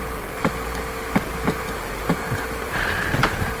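Steady faint electrical buzz with a low hum underneath, and a few light computer clicks scattered through it.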